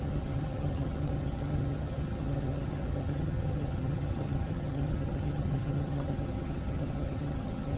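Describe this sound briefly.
A steady mechanical hum made of several fixed tones over a deep low rumble.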